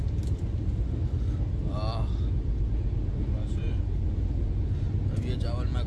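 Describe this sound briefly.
Steady low rumble inside a train passenger coach, the running noise of the train.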